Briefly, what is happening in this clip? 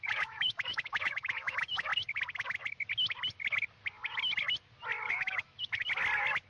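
Quail calls played as a hunting lure recording, meant as female quail (batair) calling.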